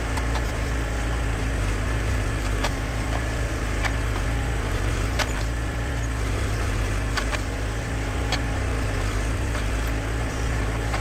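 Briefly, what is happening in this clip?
Backhoe loader's engine running steadily while the backhoe arm digs and swings.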